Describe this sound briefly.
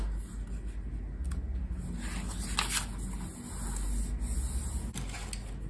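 Hands rubbing, smoothing and turning the pages of an Amazon Basics paper notebook: scattered soft paper rustles, swishes and light taps over a low steady hum.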